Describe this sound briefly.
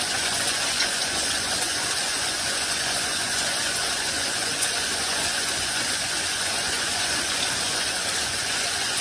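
Light rain falling on garden foliage: a steady, faint hiss with a few sharper single drops landing close by.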